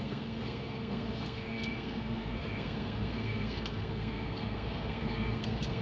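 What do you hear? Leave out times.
A vehicle's reversing alarm beeping steadily in a regular series of short high beeps, over a steady engine hum.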